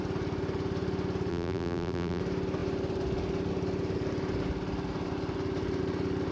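Rol-Air gas air compressor running at a steady speed, its small single-cylinder petrol engine driving the belt-driven pump, with the drive belt freshly tightened.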